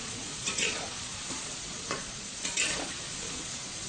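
Potato strips deep-frying in hot oil in a wok, a steady sizzle, as a metal spatula stirs them and clicks and scrapes against the pan a few times, loudest just before the three-second mark. These are cooled, once-fried potatoes on their second fry to make them crisp.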